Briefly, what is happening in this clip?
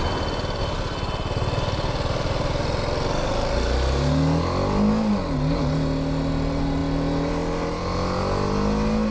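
BMW G 310 GS single-cylinder engine running under way, with a rumble of wind noise.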